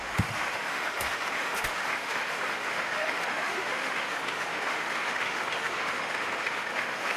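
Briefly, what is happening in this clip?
A crowd applauding steadily, a dense even clatter of clapping.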